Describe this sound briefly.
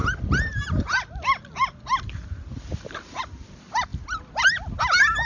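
Several young puppies yelping and whining, many short high cries that rise and fall in quick runs.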